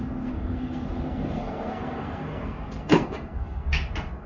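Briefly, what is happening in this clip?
Hands working a licence-plate light housing and plastic trim clips in the underside of a car's trunk lid: scattered small clicks and light knocks.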